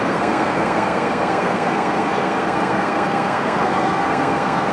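Heavy diesel engine running steadily at a constant speed, as from a mobile crane holding a suspended load.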